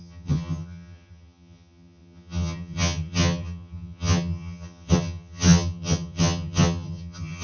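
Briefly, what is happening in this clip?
Cordless impact driver driving a screw through a long extension bar: two short whirs early.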